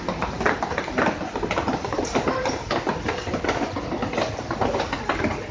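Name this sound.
tapping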